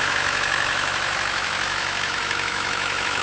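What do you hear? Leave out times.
1981 Volkswagen Rabbit's four-cylinder diesel engine idling steadily.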